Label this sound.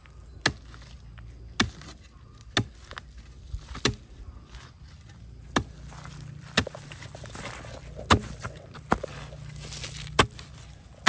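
digging tool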